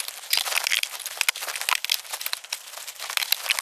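Wooden beehive frames being slid into and pushed together in a national deep hive box: an irregular run of short dry scrapes and light clicks of wood on wood.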